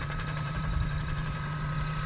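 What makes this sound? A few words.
helicopter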